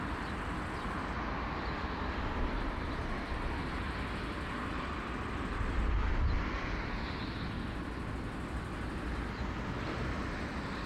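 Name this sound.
jet engine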